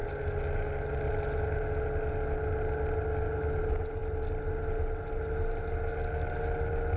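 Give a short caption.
BMW K1600 GTL's inline-six engine running at a steady cruise while riding, its note shifting only slightly in pitch, under a heavy low rumble of wind on the bike-mounted camera.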